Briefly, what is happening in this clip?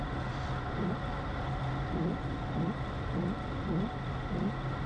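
Steady road and wind noise of a moving road-bike ride.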